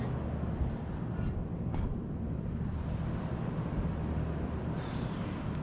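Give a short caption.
Steady low droning hum of rooftop air-conditioning machinery running.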